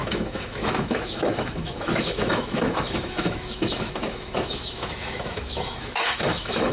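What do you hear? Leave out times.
Plastic air-intake ducting and air box parts on a BMW S85 V10 being pulled loose and handled: an irregular run of clicks and knocks with rubbing and rustling between them.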